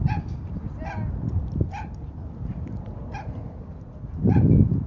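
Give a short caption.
A dog giving short, high-pitched whimpering yips, about ten of them spaced irregularly.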